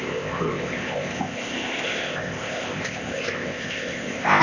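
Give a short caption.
SANY hydraulic excavator's diesel engine running under load with a steady hydraulic whine as the bucket digs and handles quarry rock. Rocks clatter and the bucket clunks several times.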